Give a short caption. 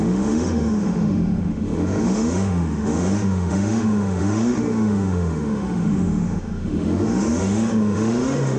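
A 2019 Ford Ranger Raptor's 2.0-litre bi-turbo diesel four-cylinder with a turboback exhaust, revved again and again at a standstill, each rev climbing to about 3000 rpm and falling back to idle.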